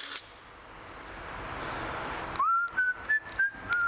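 A person whistling a short tune of about five clear notes. It begins about two and a half seconds in with a note that slides up, and the next notes step up and back down with short breaks between them. A short harsh burst of noise cuts off just at the start.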